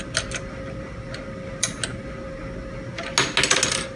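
Hard plastic and small metal parts of a vSet2 seed meter clicking and clattering as the meter housing and its removed cover and screws are handled on a tabletop. A few light clicks come first, then a quick run of louder clicks about three and a half seconds in.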